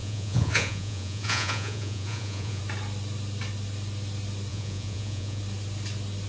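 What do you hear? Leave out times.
Steady low hum of running aquarium equipment, with scattered light clicks and clinks over it, a few of them louder.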